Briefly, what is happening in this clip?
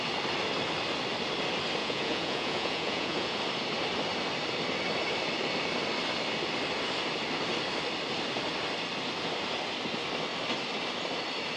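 Container freight train running past on the rails.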